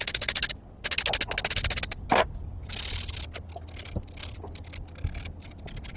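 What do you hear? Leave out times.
Cast-iron parts and hand tools of an old hand-crank drill press being handled on a wooden bench.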